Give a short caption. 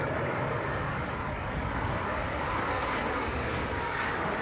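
DHL cargo jet climbing out just after takeoff and passing overhead.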